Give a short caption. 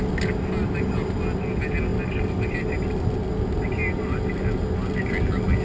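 Steady drone with a low hum in the cockpit of a Bombardier Challenger 605 business jet on the ground, with short, thin snatches of voice coming and going.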